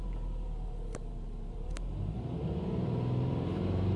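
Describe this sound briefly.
Subaru Impreza S-GT's turbocharged 2.0-litre flat-four (boxer) engine being started: a few faint clicks.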